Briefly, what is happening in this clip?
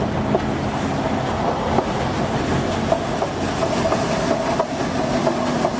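Botchan train, a diesel-powered replica of a steam-locomotive tram, running along street tram rails. Its engine drones steadily under the noise of the wheels on the track.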